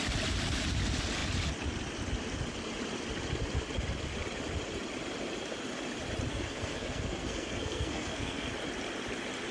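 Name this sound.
river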